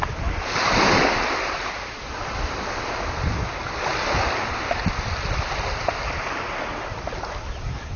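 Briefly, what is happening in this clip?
Small waves breaking and washing up a sandy shore.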